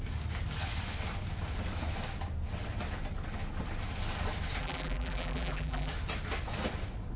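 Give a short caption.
Interior running sound of a 2003 Hino Blue Ribbon City KL-HU2PREA city bus: a steady low diesel engine rumble with a fainter hiss above it, slowly easing off.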